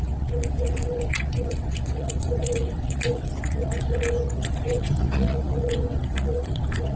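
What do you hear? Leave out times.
Feral tabby cat eating wet food from a plate: a steady run of small, irregular chewing clicks.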